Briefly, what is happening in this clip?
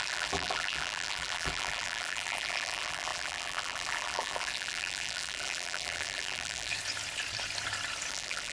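Chicken pieces sizzling in hot oil and lemon juice in a nonstick frying pan, the sizzle slowly dying down. A few sharp clicks of a fork against the pan and plate as the pieces are lifted out.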